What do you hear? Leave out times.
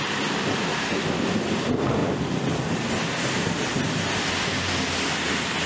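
Thunderstorm: steady rain.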